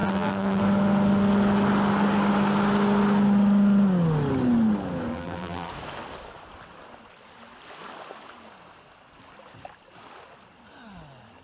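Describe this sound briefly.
DeLorean hovercraft's engine and fans running at a steady pitch.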